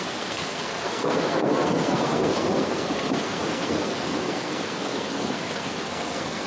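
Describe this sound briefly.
Steady rain with two rolls of thunder.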